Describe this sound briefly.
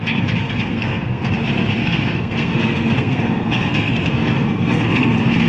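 GEU-40 diesel locomotive hauling a loaded coal train slowly, its engine running steadily and growing louder as it approaches, with the wheels clicking over the rail joints.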